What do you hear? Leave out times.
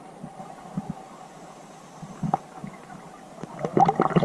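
Scuba breathing underwater, heard through the regulator.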